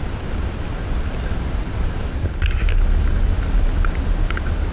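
Light rain outdoors: a steady low wind rumble on the microphone with scattered sharp ticks of drops, about eight in all, the loudest a little past two and a half seconds in and again near the end.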